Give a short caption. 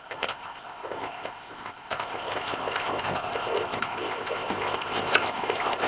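Heavy rain pattering steadily on tree branches and surfaces.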